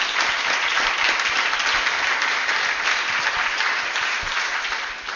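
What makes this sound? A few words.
applause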